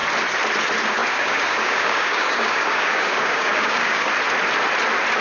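Theatre audience applauding, a dense, steady clapping that holds at an even level.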